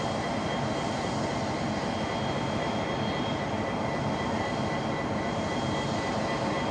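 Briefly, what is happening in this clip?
Two diesel-electric locomotives, a G class and an 81 class, idling steadily at the head of a stationary grain train. The steady running hum holds several level tones throughout.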